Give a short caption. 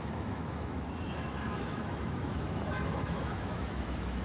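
Steady street bustle.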